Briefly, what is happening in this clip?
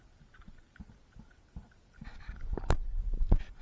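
Dog gnawing a raw lamb leg bone: a run of small wet crunches and clicks.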